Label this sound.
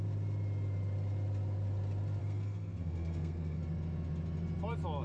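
tractor engine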